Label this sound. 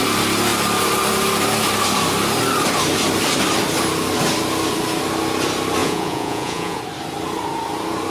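engine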